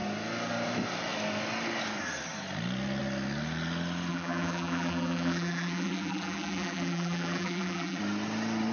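First-generation Fiat Panda 4x4's engine running under load on a rough dirt climb, the revs rising and falling. About two and a half seconds in the engine note drops sharply, then climbs back up and holds at higher revs.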